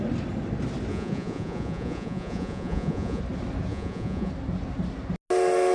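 A diesel locomotive and railcar passing close by: a steady low rumble of engine and wheels on the rails. After a cut about five seconds in, the CK124 steam locomotive's whistle sounds loudly, a chord of several steady tones.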